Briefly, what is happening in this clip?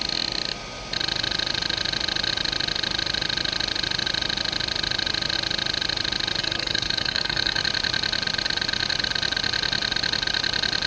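A JVC JDE2042M10-1, a 2.5-inch single-platter 40 MB hard drive from 1992, seeking continuously under an hdmotion seek-pattern test, with its spindle motor barely heard.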